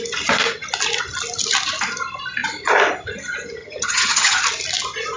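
Wet squelching and plastic bag rustling as freshly boiled carp bait dough is squeezed out of its plastic bag into a plastic bowl, in irregular crackles and squishes.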